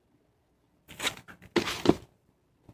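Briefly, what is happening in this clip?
Shrink-wrapped vinyl LP sleeve being handled and turned over.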